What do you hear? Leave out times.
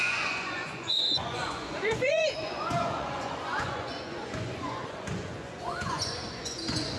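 Basketball game in a gym: the ball dribbling and bouncing on the hardwood floor, with sneakers squeaking and players and spectators calling out, all echoing in the large hall.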